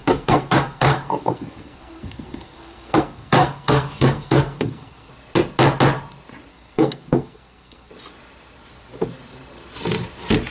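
Ball-peen hammer tapping a new steel hammer pin into an AR-15 lower receiver, driving the old pin out: quick runs of sharp metallic taps with short pauses between runs. Near the end there are a few fainter knocks.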